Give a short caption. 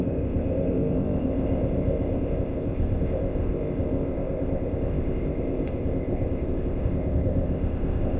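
Husqvarna FE350 single-cylinder four-stroke dirt bike engine running on the move, its pitch rising and falling as the throttle opens and closes, over a steady low rumble.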